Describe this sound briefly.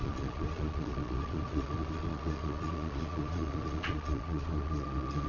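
Caterpillar diesel engine of a GE 44-ton switcher locomotive idling, heard from inside the cab: a steady, even low pulsing with a constant high-pitched whine over it.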